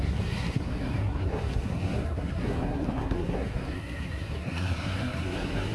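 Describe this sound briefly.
A 2023 KTM 890 Adventure R's parallel-twin engine running under way.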